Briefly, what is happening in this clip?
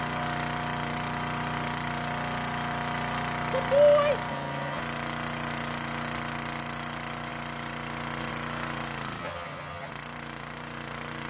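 Small gasoline engine of a hydraulic log splitter running steadily.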